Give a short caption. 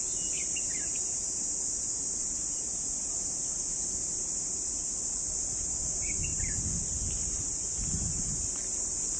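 A steady high-pitched insect drone.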